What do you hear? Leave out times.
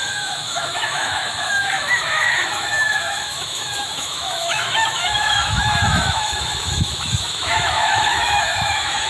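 Several roosters crowing one after another and over each other, with a steady high insect drone behind them.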